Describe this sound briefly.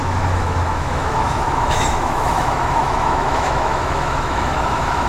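Metro train running between stations, heard from inside the carriage: a steady rumble of wheels on rail with a faint steady whine, and a couple of brief clicks.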